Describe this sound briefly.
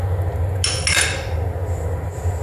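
Ice cubes spooned into a glass, clinking against the glass and the metal spoon.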